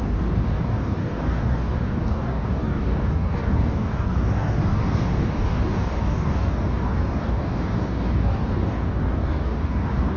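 Steady city street traffic noise from passing vehicles.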